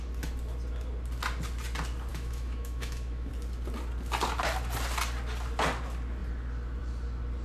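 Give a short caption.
Foil-wrapped trading card packs rustling and clicking as a stack is handled and set down on a table mat.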